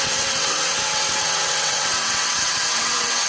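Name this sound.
power tool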